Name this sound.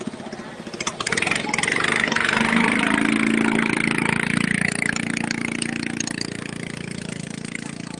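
boat engine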